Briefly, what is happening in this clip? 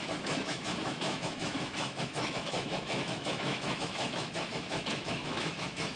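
Steam train chugging along, heard from a carriage doorway: a rapid, even beat with the clatter of the running train.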